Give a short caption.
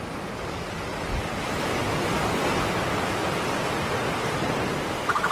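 Steady rushing water and surf ambience that fades in and builds slowly.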